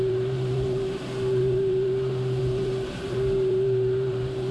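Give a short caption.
A 5/8-inch end mill roughing 6061 aluminum on a Mori Seiki horizontal machining center under flood coolant.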